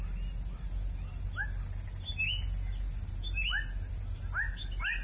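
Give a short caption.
Bird calls.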